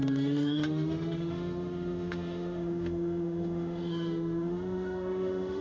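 Distant jet ski engines running at speed across the lake: a steady, high-pitched engine drone that rises slightly about a second in and then holds.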